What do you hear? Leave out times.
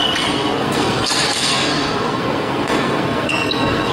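Badminton rally.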